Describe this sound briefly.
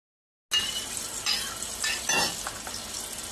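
Kitchen prep sounds: a knife and a plastic tub knocking on a granite countertop, heard as several sharp clicks and knocks over a steady crackling hiss.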